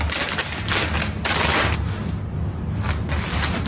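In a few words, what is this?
plastic bag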